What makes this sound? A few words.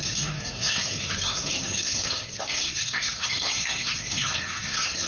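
running water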